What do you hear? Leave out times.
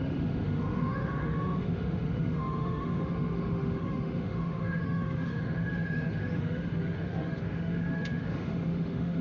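Boeing 737-800 on its landing rollout, heard from inside the cabin.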